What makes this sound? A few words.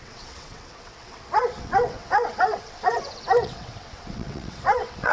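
dog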